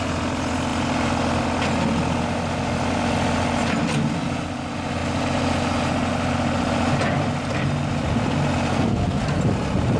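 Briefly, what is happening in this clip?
The Ford 545A tractor's 3.3 L three-cylinder diesel engine running steadily.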